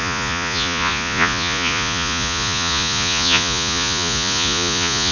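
Steady high-pitched insect chorus, with a few short falling chirps about two seconds apart.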